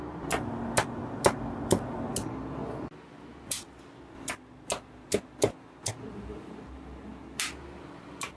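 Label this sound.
magnetic balls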